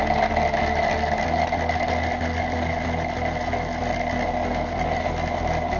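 Homemade blender's 12-volt DC motor running steadily, its blade chopping an onion inside a plastic cup. It gives a steady whine mixed with a rough rattle.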